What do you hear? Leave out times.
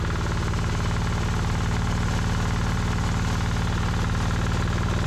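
196cc single-cylinder diesel engine running steadily while driving a brushless hub-motor generator under load, charging a 48 V battery bank at around 500 to 650 watts.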